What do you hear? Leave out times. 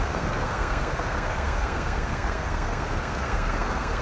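Steady rain falling on wet paving and playground equipment, an even hiss with a constant low rumble underneath.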